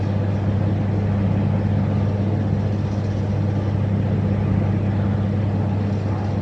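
A steady low hum over a faint background rumble, unchanging throughout, with no distinct events.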